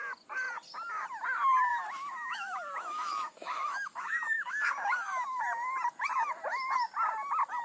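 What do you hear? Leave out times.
A litter of young puppies whining and crying: many short, high, rising-and-falling cries, often overlapping.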